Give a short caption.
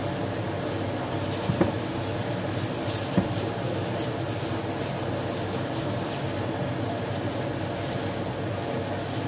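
Steady fan-like hum.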